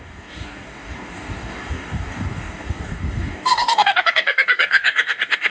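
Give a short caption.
A low rumbling noise.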